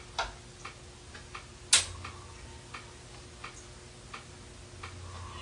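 Ceiling fan ticking steadily, about three light ticks a second, over a faint hum, with one louder sharp click about two seconds in.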